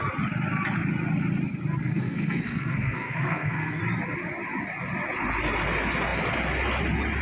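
Road traffic: a motorcycle engine close by, fading as it rides off, then a deep engine rumble building from about five seconds in as heavy trucks approach.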